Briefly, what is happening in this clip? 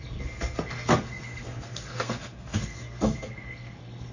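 Packing being handled in a cardboard box: a plastic bag crinkles and cardboard scrapes and knocks as a piece is pulled out, with several sharp knocks.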